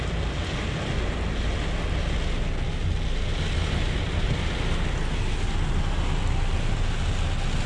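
Steady rush of heavy rain and tyres on a flooded road, heard from inside a moving car, with wind buffeting the microphone.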